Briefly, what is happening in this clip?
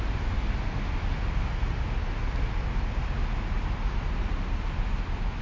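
Steady city road traffic noise: an even rush of passing vehicles with no single distinct event.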